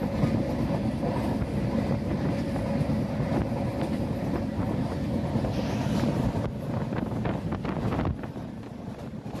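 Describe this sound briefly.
Moving passenger train heard from an open coach doorway: a steady rumble and clatter of wheels on the rails.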